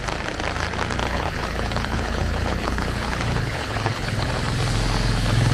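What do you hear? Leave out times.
Heavy rain falling and pattering on surfaces as a steady hiss.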